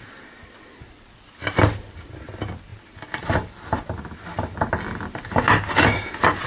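A long kitchen knife sawing through a hardened chocolate biscuit cake of butter biscuits layered in set coconut-fat chocolate, giving scattered crunching clicks. The cutting starts about two seconds in, and the loudest clicks come near the end.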